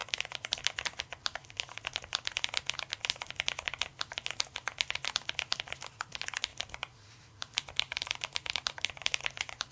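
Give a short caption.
Lofree Edge low-profile gasket-mounted mechanical keyboard with Kailh POM 2.0 linear switches and stock PBT keycaps being typed on steadily: a dense run of quiet, crisp keystroke clicks.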